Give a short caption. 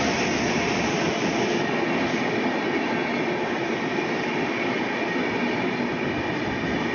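Indian Railways electric locomotive and AC double-decker passenger coaches rolling past: a steady rumble and rattle of wheels on rails.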